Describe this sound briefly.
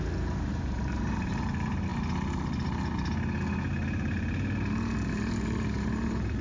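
ATV engine running steadily as it is ridden.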